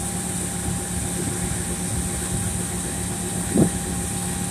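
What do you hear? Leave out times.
John Deere S770 combine running steadily while its unloading auger pours soybeans into a truck.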